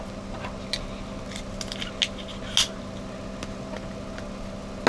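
Hard plastic toy capsule pieces clicking and knocking on a wooden tabletop as they are handled and set down. There are a few small clicks and two sharp ones, one about two and a half seconds in and another near the end, over a faint steady hum.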